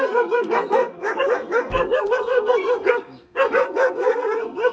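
A dog barking excitedly in a rapid series of high, yelping barks, about four to five a second, with a short pause about three and a half seconds in.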